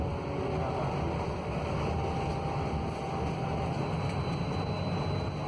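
Scania K280 city bus heard from inside the passenger cabin while under way: a steady low rumble of its Scania DC09 engine and driveline, with faint thin whining tones drifting in and out.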